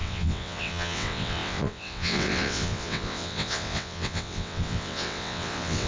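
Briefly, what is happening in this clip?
Cattle hide being pulled by hand off a hanging beef carcass, tearing and crackling in irregular snaps.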